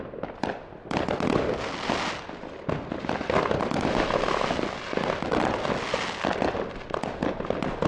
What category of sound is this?
Sound effects > Natural elements and explosions